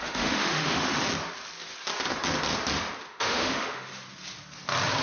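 Thin plastic protective sheeting being peeled off a painted wall and bunched up by hand: loud crackling and rustling of the plastic in several bouts, with short lulls between them.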